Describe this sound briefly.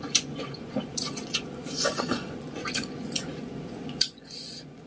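Close-up eating sounds of ramen noodles in soup being slurped and chewed, with many short wet mouth clicks and smacks.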